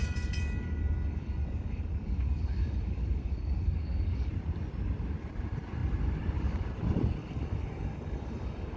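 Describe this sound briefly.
Union Pacific freight train's covered hopper cars rolling past, a low rumble with a few wheel clacks early on, fading as the train moves away.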